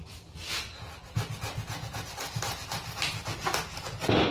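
Utility knife sawing down through the side of a corrugated cardboard box in short, irregular scraping strokes, with one much louder stroke about four seconds in.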